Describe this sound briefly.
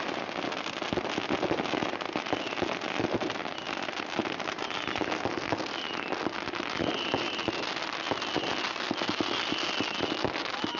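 Consumer aerial fireworks going off in a dense, continuous barrage of popping and crackling reports.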